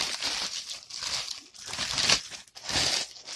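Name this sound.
plastic bag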